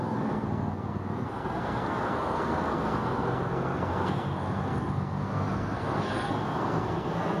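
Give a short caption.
Street traffic noise: cars and engines running steadily.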